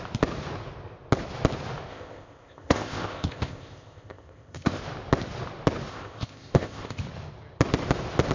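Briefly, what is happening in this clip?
Royal Fireworks aerial fireworks firing in rapid volleys.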